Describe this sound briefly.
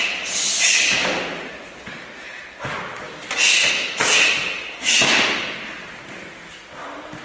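Sharp slaps and thuds of karate kicks and blocks landing on arms, legs and gi cloth during a partner drill. There are about eight impacts in three quick groups, each ringing briefly in the large hall.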